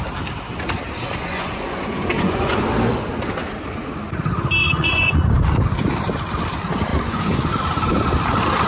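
Motorcycle riding on a dirt track, heard from the pillion seat: engine running with wind buffeting the microphone, louder from about halfway. About four and a half seconds in, two short high beeps sound.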